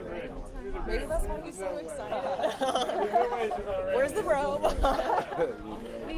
B St, San Rafael, CA, USA - rap battle and conversation
outside libation bottleshop in downtown san rafael. rap battle between local guys. some of them smoke weed. a few separate individuals talk about what it's like to work nearby.